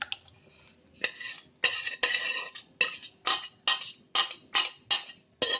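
Metal spoon scraping and knocking against a metal pot as cooked guava pulp is emptied into a cloth-lined strainer. It starts quietly, then from about half a second in comes a run of sharp scrapes and clinks at about two a second.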